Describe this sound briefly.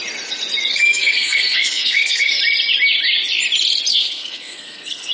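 A chorus of small songbirds chirping and trilling over one another, busy throughout with a few short lulls.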